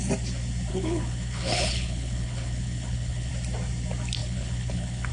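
A baby making a few short, breathy vocal sounds, then quietly gnawing on a baby rice cracker with small mouth clicks, over a steady low hum.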